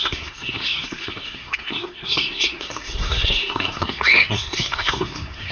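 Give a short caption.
A cockatiel breeding colony chattering, with a steady stream of soft chirps and a few sharper calls, along with pattering as the birds peck at leafy twigs.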